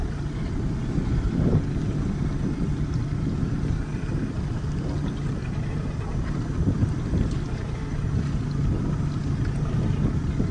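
Steady rumble aboard a small fishing boat at sea: a low, even engine hum with wind buffeting the microphone.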